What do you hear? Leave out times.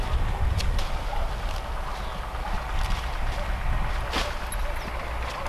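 Heads of lettuce being cut and handled by hand in a vegetable field: scattered snaps, clicks and leaf rustles over a low rumble.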